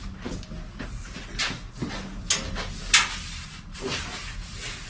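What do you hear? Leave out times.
Paper towel damp with denatured alcohol wiped over bare steel cart panels in irregular rubbing strokes, cleaning the metal before paint.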